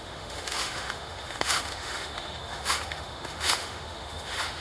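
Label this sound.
footsteps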